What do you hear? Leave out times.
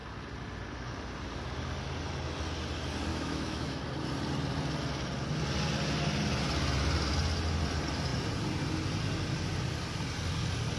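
Steady distant rumble of an Airbus A320's CFM56 jet engines as the airliner moves along the runway, swelling and easing slightly.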